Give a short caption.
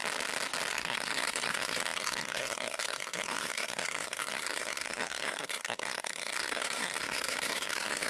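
Popcorn M341 ground fountain firework burning, a steady hiss full of dense crackling.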